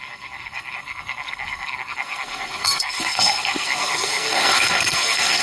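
A chorus of frogs calling in rapid pulsing trills, fading in at the start. A little past halfway come two sharp knocks close together, the loudest sounds, followed by rustling handling noise.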